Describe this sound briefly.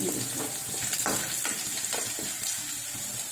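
Chopped garlic, curry leaves and cumin seeds sizzling in hot oil in a kadhai, stirred with a wooden spatula that scrapes and taps the pan.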